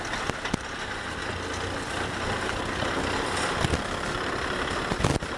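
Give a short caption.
Kubota M6040SU tractor's four-cylinder diesel engine running steadily as the tractor drives slowly past close by, pulling a trailer.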